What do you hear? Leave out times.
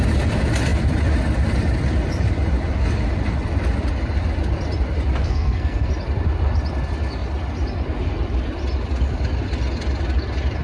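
Class 37 diesel locomotives and their test-train coaches moving away. The deep rumble of the English Electric V12 engines and the wheels fades steadily as the train recedes.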